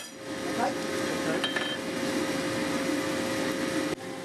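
Hand hammer tapping a scrolled steel bar on an anvil, a sharp blow just after the start and a shorter ring about a second and a half later, the steel ringing briefly each time. Under it a steady motor hum runs, cutting off suddenly near the end.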